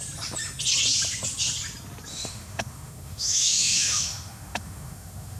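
Long-tailed macaque screaming in two harsh, loud bouts, the first starting just under half a second in and the second about three and a half seconds in. These are the distress screams of a female being bitten hard by a big male. A couple of sharp ticks fall between the bouts.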